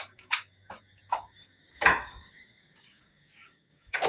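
A string of sharp, irregular clicks and knocks from footsteps and phone handling, the loudest about two seconds in and another near the end as a frosted-glass door's handle is taken hold of. A faint steady high whine and a low hum run underneath.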